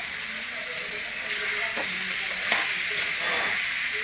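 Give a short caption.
Chopped vegetables frying in a metal kadhai with a steady sizzle.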